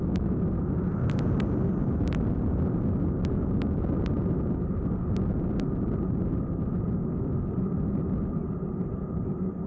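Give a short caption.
Steady wind and road rumble picked up by an action camera on a moving bicycle on asphalt.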